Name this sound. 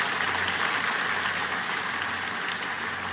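audience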